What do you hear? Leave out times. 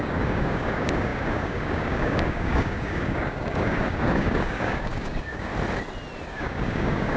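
Air rushing over the microphone of a camera mounted on a light model thermal glider in flight in blustery wind: a loud, steady rush that surges and eases.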